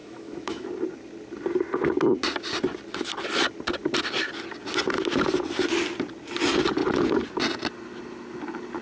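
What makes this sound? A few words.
honeybees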